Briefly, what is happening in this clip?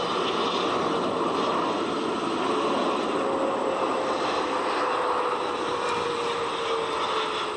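A Boeing 777 freighter's GE90 jet engines on landing approach as it passes.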